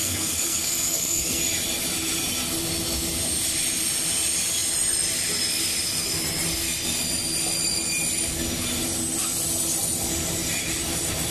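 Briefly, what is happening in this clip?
Loaded freight train's flatcars and container wagons rolling past on a curve, steel wheels squealing in shifting high-pitched whines over a steady rumble and clatter of wheels on rail.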